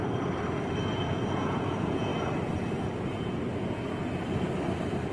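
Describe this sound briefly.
Several helicopters flying over in formation: a steady drone of rotors and engines with a faint high whine, slowly getting quieter.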